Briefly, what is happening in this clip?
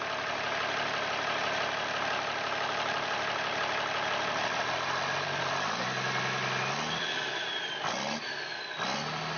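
Mercedes-Benz OM366LA six-cylinder turbo diesel running on a test stand.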